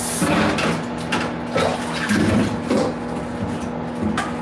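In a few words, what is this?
dishes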